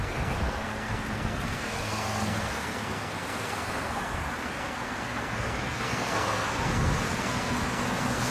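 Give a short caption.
Four-engine Airbus A340 taxiing on idle thrust.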